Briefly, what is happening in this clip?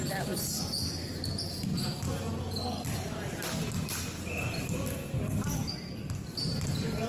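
Indoor basketball game: a ball bouncing on a wooden court, with players' footfalls and indistinct calls in a large gym.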